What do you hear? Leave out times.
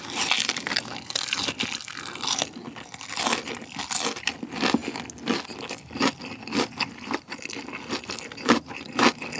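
Close-miked biting and chewing of deep-fried gimmari (seaweed rolls stuffed with glass noodles): a continuous, irregular run of crisp crunches as the fried coating breaks up in the mouth.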